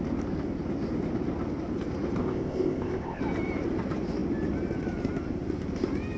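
Steady rumble and clatter of a 7.5-inch-gauge miniature train's wheels running on the track, heard from a passenger car. Short high squeals come through in the second half.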